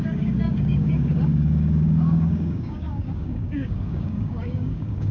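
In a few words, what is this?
van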